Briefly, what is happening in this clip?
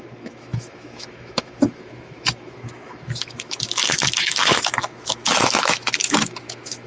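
A foil baseball card pack being torn open by gloved hands.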